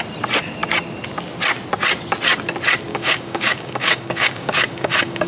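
Dark Timber Bushcrafter knife scraping and shaving bark and knots off a green maple stick in repeated strokes. The strokes are faint at first and become stronger and regular, about two to three a second, from about one and a half seconds in.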